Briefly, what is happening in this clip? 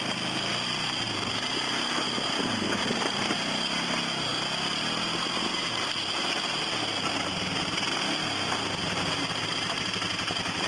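Polaris ATV engine labouring up a steep rocky climb.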